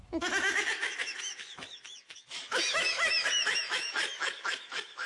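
Laughter in two long runs of quick, repeated ha-ha pulses, the second run starting about two and a half seconds in.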